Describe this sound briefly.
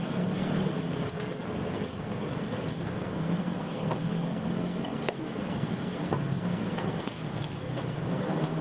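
Metal utensils and pans clinking and scraping in a busy kitchen, many small sharp clicks over a steady background din.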